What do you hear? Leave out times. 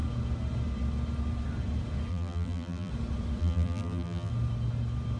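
Cabin noise inside a Bombardier CRJ700 regional jet during landing: a steady low rumble from its rear-mounted GE CF34 turbofans and the airflow, with faint steady whine tones above it.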